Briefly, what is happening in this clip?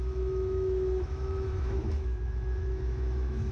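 Takeuchi TB035 mini excavator running under load as the bucket digs out sod and swings.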